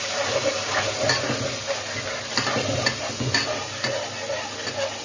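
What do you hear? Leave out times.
Sliced onions and ginger-garlic paste sizzling in hot oil in an aluminium pressure cooker, stirred with a slotted metal spatula that scrapes against the pot.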